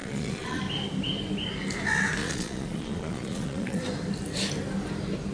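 Soft wet chewing and mouth sounds of a man eating soft rice-and-lentil khichuri by hand, with a few small clicks, over a steady low hum. A few short high chirps sound about half a second in.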